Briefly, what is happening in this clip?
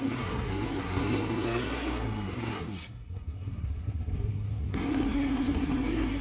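Drag race car's engine, heard from inside the cockpit, revving up and down several times, with long stretches held at steady revs. This is the launch on which the two-step launch limiter failed.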